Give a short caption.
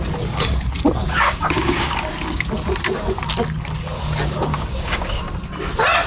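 Rhode Island Red chickens clucking while they feed, with many short clicks.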